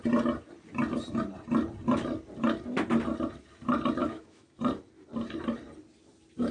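Sow grunting over and over, short low grunts about two a second that space out and fade near the end, while her newborn piglets suckle.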